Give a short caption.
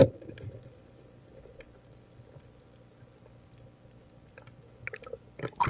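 Underwater speargun shot.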